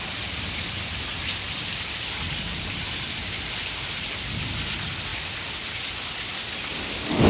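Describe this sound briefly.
Heavy rain falling steadily in a thunderstorm.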